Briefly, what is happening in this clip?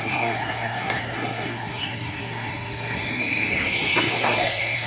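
Tata Hitachi EX70 excavator's diesel engine running steadily under hydraulic load as the boom lifts a full bucket of wet soil and swings it over a tractor trolley.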